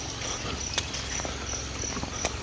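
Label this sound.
insect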